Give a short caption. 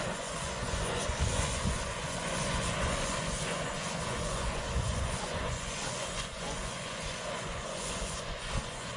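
Oxy-fuel torch flame hissing steadily as it heats seized bolts on a radiator tank so they can be backed out, with a few faint knocks of a ratchet on the bolts.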